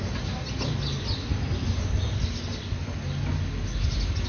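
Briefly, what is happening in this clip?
Small handheld gas torch flame burning steadily with a low rumble.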